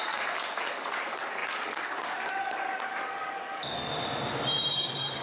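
A shout from spectators, then a run of handclaps for about three seconds, echoing in an indoor pool hall. About three and a half seconds in, a referee's whistle sounds, a steady high blast held for more than a second.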